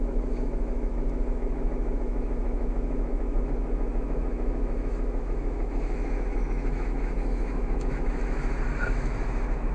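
Steady low hum inside a parked car's cabin, with a couple of faint clicks near the end.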